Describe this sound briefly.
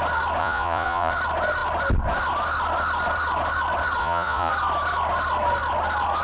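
Police car sirens.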